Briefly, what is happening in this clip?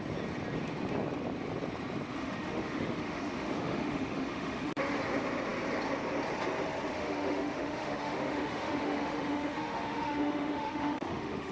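Steady heavy-vehicle and machinery rumble as military vehicles are moved down a cargo ship's metal ramp and out of its vehicle deck. Short high squeaks come in the last part.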